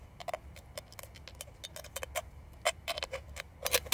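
Thin aluminium walls of two cut-down beer can bottoms clicking and crinkling irregularly, a few light clicks a second, as one is pressed and worked down inside the other to form a homemade alcohol stove.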